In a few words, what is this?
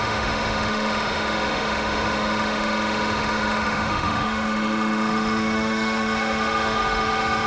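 motorized bicycle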